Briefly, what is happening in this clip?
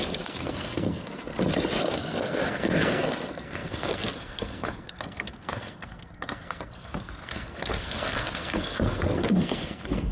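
Rustling and crinkling of plastic garbage bags and packaging being rummaged by hand inside a dumpster, with scattered knocks and clunks as items are shifted and pulled out.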